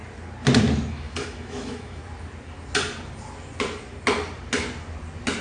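A bowl knocking down onto a table about half a second in, then spoon and fork clinking and scraping against a plate in a string of sharp clicks.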